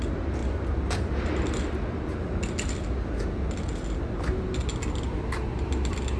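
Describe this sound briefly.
City street ambience heard while walking.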